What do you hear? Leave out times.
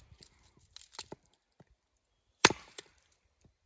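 An axe chopping a small juniper log.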